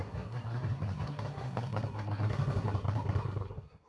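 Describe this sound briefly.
Moto Guzzi V7 III's air-cooled transverse V-twin engine running while the bike is ridden, its revs rising and falling.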